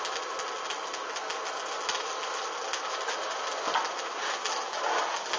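A hanging padded bra burning, its flames crackling with many small irregular pops over a steady hiss.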